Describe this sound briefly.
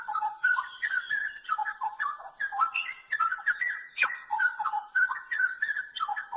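Straw-headed bulbul (cucak rawa) singing.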